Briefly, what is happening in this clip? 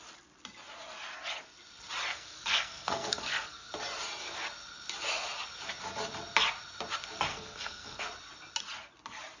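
A slotted spatula stirring and scraping chilli beans around a frying pan.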